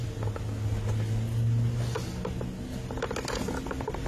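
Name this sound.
room tone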